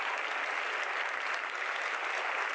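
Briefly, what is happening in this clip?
Audience applauding: a few scattered first claps.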